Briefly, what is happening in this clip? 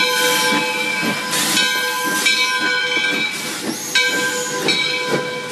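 Steam locomotive whistle blowing a series of blasts over hissing steam.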